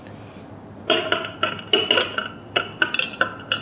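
Thin metal stirring rod clinking against the inside of a glass beaker of water as it is stirred. A quick, irregular run of light ringing taps starts about a second in.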